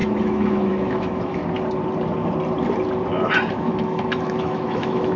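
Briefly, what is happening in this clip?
Boat motor running steadily with an even hum.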